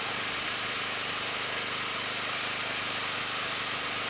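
Homemade bandsaw mill running steadily, a continuous mechanical drone with a light rattle.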